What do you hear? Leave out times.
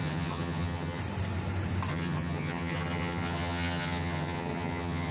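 Steady low rumble of road traffic or engines, with a few sharp clinks of a steel ladle knocking against a steel pot as chole are mixed.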